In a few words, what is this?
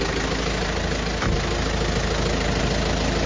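truck engine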